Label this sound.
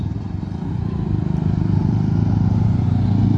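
truck engine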